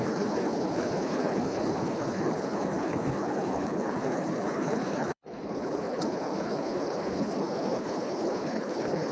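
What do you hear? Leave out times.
Fast river rapids rushing over rocks, a steady even rush of water.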